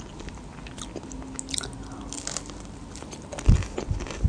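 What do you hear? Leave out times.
Close-miked biting and chewing of a crunchy breaded chicken strip: crisp crackles of the coating.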